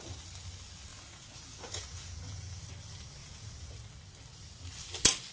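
Fried potato and greens sizzling faintly in a hot karahi as a metal spatula scoops them onto a plate. Near the end the spatula knocks sharply against the pan twice.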